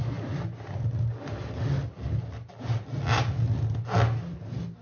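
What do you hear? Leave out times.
Latex balloon rubbing and squeaking under a boot sole as it is pressed and squashed against a tile floor.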